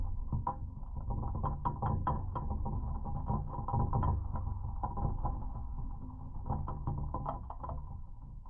listening to flag pole through my geophone.
Utenos apskritis, Lietuva, 27 March